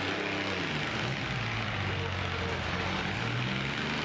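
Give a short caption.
Demolition-derby mini trucks' engines revving hard at full throttle, pitch rising and falling, over a dense, steady wash of engine noise as the trucks spin their wheels in the mud.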